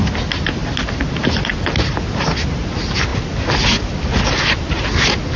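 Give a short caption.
A metal watch caseback being fitted by hand onto the back of the case, making faint clicks and light scrapes of metal on metal.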